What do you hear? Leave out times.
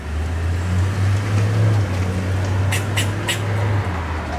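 Fox squirrel barking.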